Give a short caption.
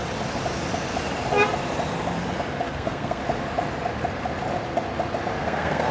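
Road traffic.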